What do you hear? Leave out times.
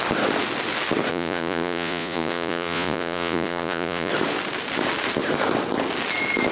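Consumer fireworks crackling: many crackle stars popping in a dense, continuous rapid crackle.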